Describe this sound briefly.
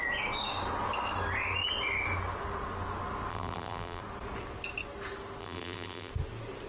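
Fork and knife clicking and scraping against a ceramic plate in scattered light taps, cutting through a soft baked cabbage roll.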